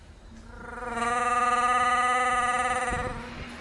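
A person's voice holding one long, steady sung note, starting about half a second in and fading near the end, with a brief low rumble just before it ends.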